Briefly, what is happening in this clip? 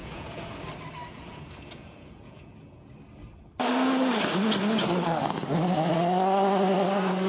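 A loaded log trailer overturning onto the road.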